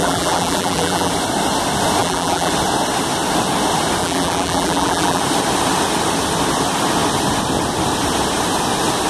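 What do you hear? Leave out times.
About 60-foot waterfall in heavy flow, plunging into a pool: a steady, loud roar of falling and splashing water.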